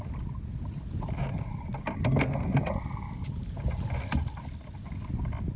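Wind rumbling on the microphone on a small open boat at sea, with knocks and splashing at the boat's side as a gaffed tuna is held and hauled in. The loudest cluster of knocks comes about two and a half seconds in, with another sharp knock just past four seconds.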